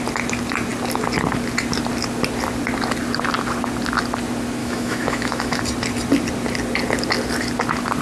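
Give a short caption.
Cat eating wet cat food from a ceramic dish: a steady run of small, quick licking and chewing clicks and smacks.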